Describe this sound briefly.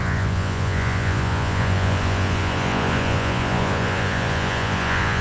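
A steady low hum, like a distant engine, under a faint hiss of outdoor background noise.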